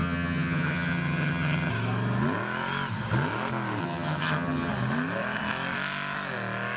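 Mega mud truck's engine at high revs, holding a steady pitch, then revving up and down repeatedly from about two and a half seconds in as the truck leaps off a jump.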